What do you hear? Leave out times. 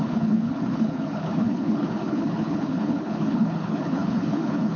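Inline duct fan running steadily, sucking air out of the vortex box through its single suction hole: a constant low hum with rushing air.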